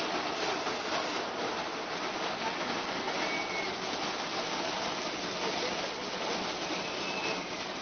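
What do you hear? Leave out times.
Steady rushing of water and wind past a boat under way: an even hiss without low rumble.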